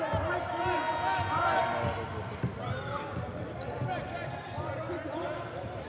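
A basketball being dribbled on a hardwood court, with low thuds now and then, under the babble of crowd voices in an arena.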